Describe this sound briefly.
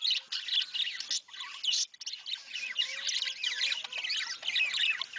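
A flock of budgerigars chattering, with many quick overlapping chirps and squawks.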